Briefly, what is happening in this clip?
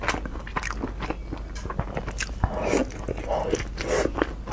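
Close-up sound of a person chewing crispy fried food: a steady run of sharp, crisp crunches.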